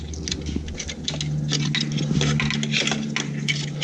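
Light plastic clicks and rattles of a wiring-harness electrical connector and its loose wire being handled and plugged in by hand. A steady low hum comes in about a second in.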